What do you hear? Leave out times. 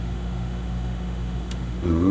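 Steady low machine hum, like a motor or fan running, with a couple of faint clicks from cards being handled.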